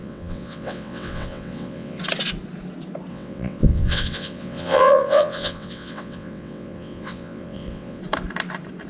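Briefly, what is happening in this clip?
Fingers handling a Framework laptop's keyboard ribbon cable and connector while seating it.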